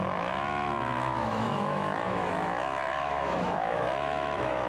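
Rock bouncer buggy's engine revving hard under load as it climbs a steep rocky hill, the revs surging up and falling back about once a second.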